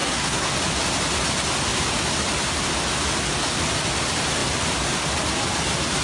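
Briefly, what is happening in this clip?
Stream water rushing over rocks below a waterfall, a loud steady hiss.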